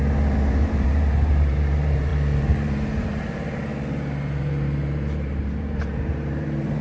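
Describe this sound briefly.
Diesel engine of a 2013 Volvo ECR88 Plus compact excavator running steadily while the boom, arm and bucket are worked and the upper structure swings. The engine note shifts several times as the hydraulic load changes, with a few short clicks and knocks.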